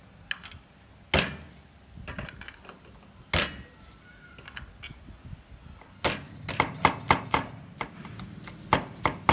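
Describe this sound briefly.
A large kitchen knife chopping garlic on a round wooden chopping board.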